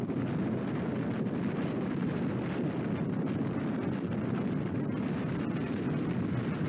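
Strong wind from a nearby tornado rushing steadily over the microphone, a loud, even noise without a break.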